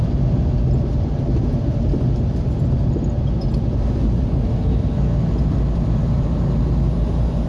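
Steady low rumble of engine and tyre noise inside a moving vehicle's cabin, cruising at road speed.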